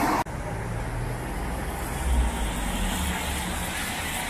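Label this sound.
traffic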